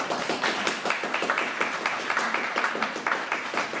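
Audience applauding: a crowd clapping steadily, many claps overlapping, which tails off near the end.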